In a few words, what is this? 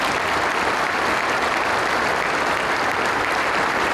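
applause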